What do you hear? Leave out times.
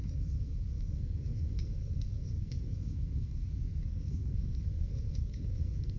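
Pencil writing on graph paper, heard as faint, irregular scratchy ticks over a steady low rumble.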